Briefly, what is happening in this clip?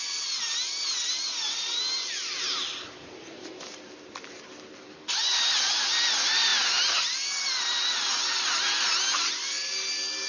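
Zombi 13-amp corded electric chainsaw with an Oregon bar and chain cutting through dead pine logs. Its high motor whine dips in pitch and recovers each time the chain bites into the wood.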